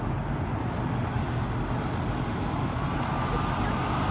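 Steady engine rumble, with a faint whine rising in pitch from about three seconds in.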